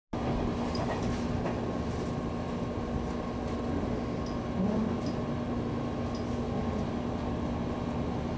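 Running noise inside the carriage of a JR Kyushu 885-series 'White Kamome' limited express electric train at speed: a steady rumble of wheels on rail with a steady low hum over it. It starts abruptly just after the start.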